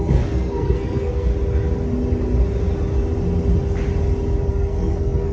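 Electric potter's wheel motor running at a steady speed, with a constant hum and whine over a low rumble.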